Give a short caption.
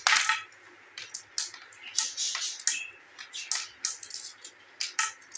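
Glass marbles clicking and clinking against each other and the plastic chutes as they are set down one at a time and roll up into a queue, in irregular sharp ticks.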